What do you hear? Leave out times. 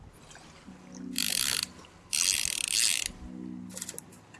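Clicker of a conventional saltwater fishing reel buzzing in two bursts.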